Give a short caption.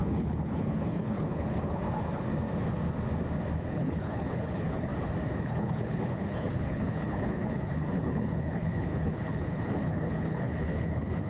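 Metro-Cammell electric multiple-unit train running at speed, heard from inside the passenger car: a steady rumble of wheels on track with a thin, high whine held above it.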